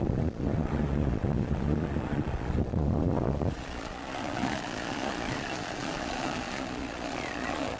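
Wind buffeting the microphone for the first few seconds, dropping off suddenly a little before halfway. After that, a boat motor's steady low hum carries on.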